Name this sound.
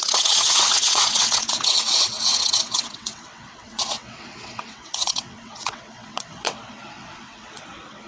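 plastic bag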